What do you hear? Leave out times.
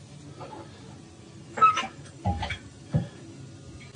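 A few sparse, irregular knocks and clicks as a car's rear differential is eased down out of its mounts on a floor jack, metal parts shifting and bumping as it drops.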